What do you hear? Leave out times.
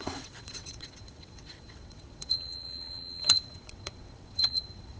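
Multimeter continuity beeper sounding as its probes rest across a tractor voltage regulator's cleaned contact points.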